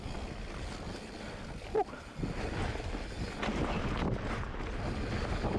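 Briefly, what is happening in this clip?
Wind rushing over the camera microphone of a mountain bike riding fast downhill.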